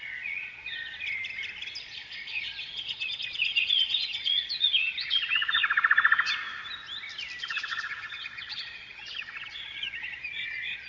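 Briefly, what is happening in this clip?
A chorus of small songbirds chirping and twittering densely and without pause, many short quick notes overlapping.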